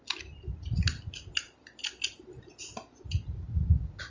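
Scattered light clicks and rustles of a die-cast toy car and its cardboard display box being handled, with a few soft low bumps about a second in and again near the end.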